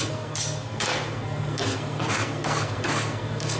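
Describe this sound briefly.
Metal spatulas chopping and scraping frozen ice cream mixture on a steel cold plate.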